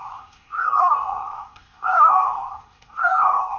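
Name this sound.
dove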